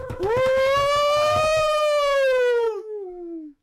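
A single long, very loud wailing cry on one pitch that swoops up at the start, holds for about three seconds while rising slightly, then slides down and cuts off.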